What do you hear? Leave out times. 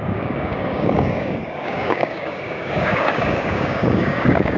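Skateboard wheels rolling over smooth concrete with a steady rumble that swells and fades, broken several times by sharp clacks of the board popping, landing and striking the ground.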